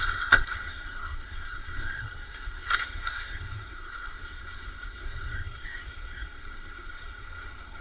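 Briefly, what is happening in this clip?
Riding a T-bar surface ski lift: a steady, squeaky whine from the lift, with many short squeaks over a low rumble of skis sliding on packed snow.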